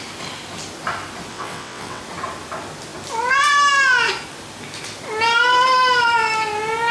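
Domestic cat meowing twice: a short call about three and a half seconds in that rises and falls, then a longer call with a wavering pitch near the end.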